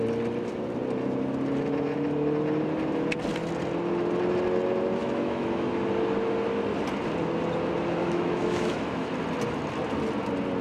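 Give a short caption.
Saab 9000's engine heard from inside the cabin while it is driven hard on a race track.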